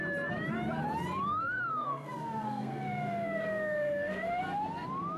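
Emergency-vehicle wail siren rising and falling in slow, even cycles, peaking about two seconds in and again near the end, over the engines of sport motorcycles rolling past at low revs.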